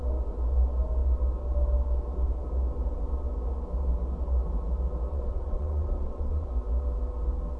Vilnius, Lithuania, lifts tower
winter skiing tracks. geophone on lift's tower